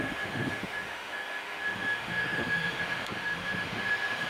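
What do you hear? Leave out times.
Airbus A320-214's CFM56 turbofan engines running on final approach and into the flare.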